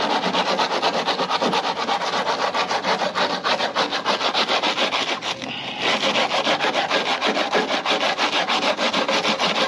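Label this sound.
sandpaper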